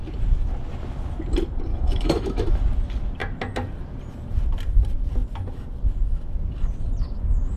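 A hand screwdriver working the screw that holds the breather on a small engine's carburetor: a few scattered sharp metal clicks and scrapes, bunched about one and a half and three and a half seconds in, over a low rumble.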